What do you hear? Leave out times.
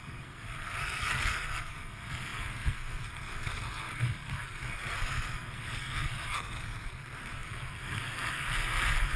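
Skis hissing and scraping over packed snow on a downhill run, with wind rumbling on the camera's microphone.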